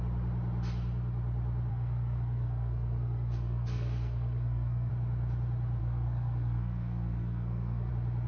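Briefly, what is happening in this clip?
American LaFrance fire engine idling steadily with a deep, even engine hum, and a few short sharp ticks over it.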